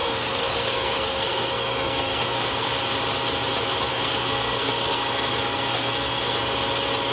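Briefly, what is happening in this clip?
Countertop blender grinding small pieces of chaga mushroom into powder.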